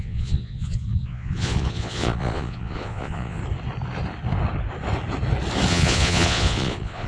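Scraping and rustling noises with a few sharp clicks over a steady low rumble; a louder rustling hiss swells about five and a half seconds in and lasts over a second.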